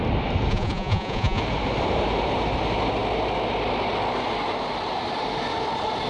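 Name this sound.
train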